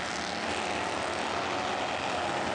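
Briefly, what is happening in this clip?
A field of Bandolero race cars running at speed around a short oval, their small single-cylinder Briggs & Stratton engines buzzing together without a break.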